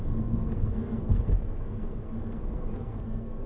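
Steady engine and road rumble inside the cabin of a Honda Odyssey RB3 minivan with a 2.4-litre four-cylinder engine, driving along at moderate speed, with a brief low thump about a second in.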